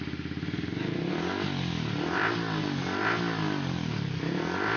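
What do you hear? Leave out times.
Yamaha R15 V3's 155 cc single-cylinder engine revving through a newly fitted aftermarket slip-on exhaust. The throttle is blipped up and down several times.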